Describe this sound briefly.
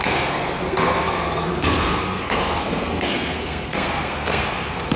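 Badminton rackets striking shuttlecocks in rallies.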